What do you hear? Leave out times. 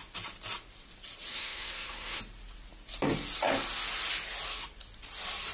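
Flat paint brush bristles sweeping dust and grit across a stair tread in short back-and-forth strokes: a soft, hissy rubbing.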